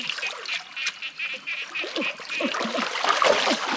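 Water splashing and sloshing as a woven bamboo basket and hands scoop through a shallow muddy stream. Short animal calls repeat over it, quickest in the first half.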